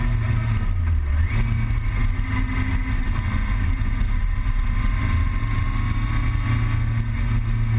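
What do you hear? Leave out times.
Motorcycle engine heard from an onboard camera while riding, its pitch rising and falling over and over as it accelerates and the rider shifts gear, over a steady heavy rumble.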